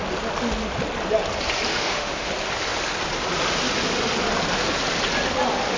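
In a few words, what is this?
swimming splash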